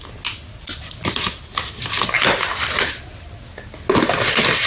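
Folded paper cards being handled and unfolded: a string of short rustles and crackles of card stock, busier near the end.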